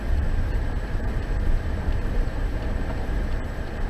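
Steady low rumble of a car's road and engine noise, picked up by a dashcam inside the cabin while driving.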